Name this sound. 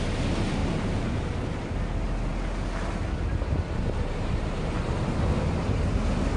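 ocean waves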